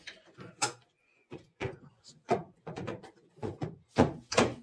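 Irregular knocks, clacks and rattles from the plastic cabinet panels of a Voltas fully automatic top-load washing machine being handled and fitted back on by hand.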